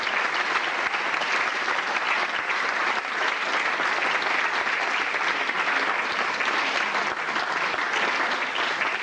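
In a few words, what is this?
applause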